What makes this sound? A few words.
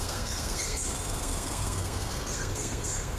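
bird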